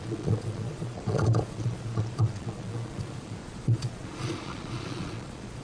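Light clicks and knocks of laser-cut plywood model parts being handled and pressed together with a small hand tool, with a short scratchy rub about four and a half seconds in.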